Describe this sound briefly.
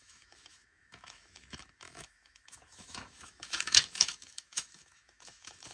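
Hands handling and tapping makeup items and packaging: an ornate plastic eyeshadow palette, a spool of lace trim and a glossy card. Scattered taps, clicks, scratches and rustles.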